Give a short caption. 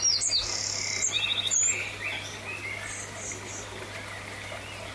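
Songbirds chirping, with short high trills scattered through the first part.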